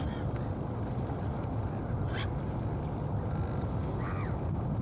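Steady low wind rumble on the microphone with a few faint, distant bird calls, the clearest an arched call about three and a half seconds in.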